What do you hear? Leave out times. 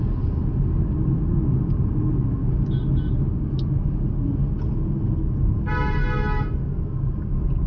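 Slow city traffic heard from inside a vehicle: a steady low engine and road rumble.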